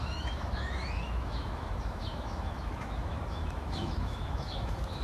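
Birds chirping and calling, with many short notes and quick rising whistles, over a steady low rumble.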